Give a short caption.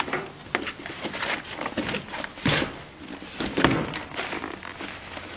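Cardboard box being opened and handled: flaps popped apart and the box and paper inside rustling and scraping.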